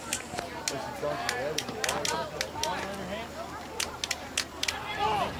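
Many overlapping voices of spectators and players calling out across a football field, with scattered sharp clicks throughout.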